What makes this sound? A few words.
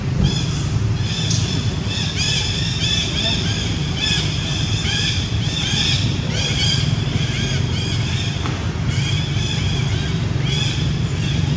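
animal calls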